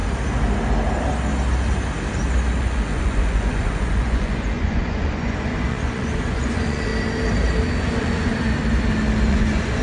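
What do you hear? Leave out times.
Steady outdoor background noise, mostly a deep low rumble, with a faint humming tone that comes and goes.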